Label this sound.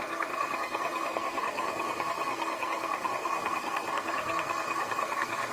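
air compressor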